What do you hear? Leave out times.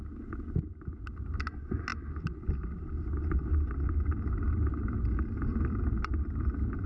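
Steady, loud rumble of riding, with wind and road noise picked up by a camera mounted by the rear tyre of a moving two-wheeler.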